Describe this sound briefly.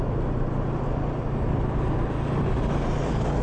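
Motorcycle engine running at a steady cruising speed while riding, a constant low drone under road and wind noise.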